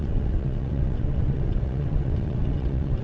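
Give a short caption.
Steady vehicle road noise heard from inside a moving car: a continuous low rumble of tyres and engine with a steady drone running through it.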